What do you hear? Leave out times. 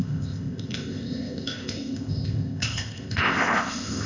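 Scattered clinks and knocks of spoons and dishes being handled during a meal.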